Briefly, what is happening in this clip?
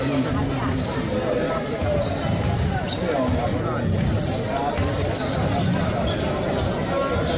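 Basketball bouncing on a wooden gym floor during play, over echoing voices in a large sports hall.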